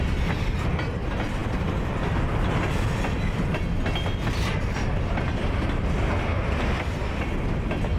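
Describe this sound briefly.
Empty covered hopper cars of a Union Pacific grain train rolling past close by: a loud, steady rumble with the clickety-clack of steel wheels over the rail joints.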